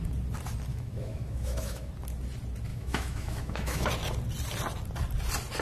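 Cut pieces of carton cardboard being handled and laid down on a plastic floor mat: a run of light taps, slides and rustles, most of them in the second half, over a low steady hum.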